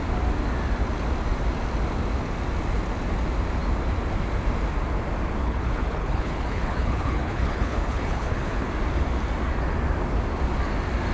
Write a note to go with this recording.
up on the city, it seems like all the noise is coming there, car traffic, factories, a few winter birds across the recording. PCM-M10, SP-TFB-2, binaural.